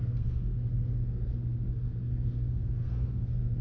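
A steady low hum with a faint hiss over it, unchanging in level.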